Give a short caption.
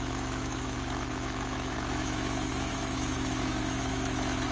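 Norwood LM29 portable bandsaw mill cutting a log: its gas engine runs steadily under load as the band blade saws through the wood.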